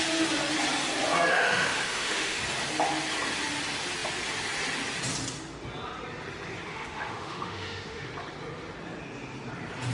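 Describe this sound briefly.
Kitchen tap running into a bowl as pearl millet is rinsed, the water swirled and tipped out.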